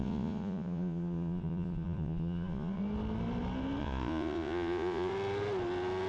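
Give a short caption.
Racing superbike engine at full race pace, heard from a camera on the bike's fairing: the engine note climbs and falls again and again.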